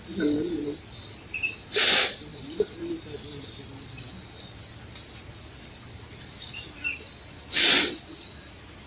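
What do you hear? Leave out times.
Water splashing and sloshing in a small pool as a man ducks under the surface between logs.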